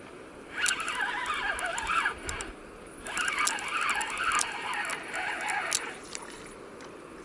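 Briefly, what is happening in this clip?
Spinning reel cranked to wind in line.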